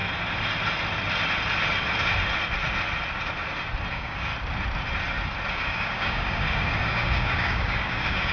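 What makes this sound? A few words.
tractor engine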